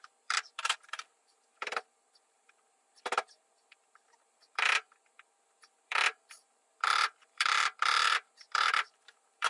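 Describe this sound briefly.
A screwdriver clicking and scraping against the metal body of a 1954 VW Beetle. It comes as dozens of short, irregular strokes, sometimes several in quick succession, with a faint steady hum underneath.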